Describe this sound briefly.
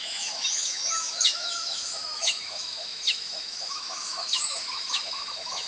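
Night-time outdoor chorus: a steady high-pitched insect trill, with scattered short chirping calls from other animals and a few brief sharp clicks.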